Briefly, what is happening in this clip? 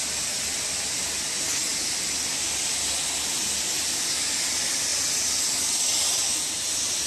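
Steady, even hiss of outdoor background noise, with no distinct sounds standing out.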